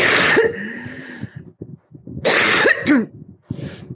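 A person coughing: two loud, harsh coughs about two seconds apart, then a smaller one near the end.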